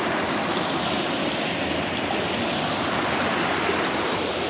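River water running steadily, an even rushing hiss.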